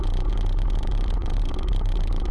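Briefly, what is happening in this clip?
Loud, steady wind rush on the microphone of a handlebar-mounted camera moving along a gravel track, heaviest in the low rumble, with the ride's rolling noise under it.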